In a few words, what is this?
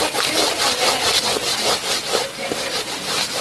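pastel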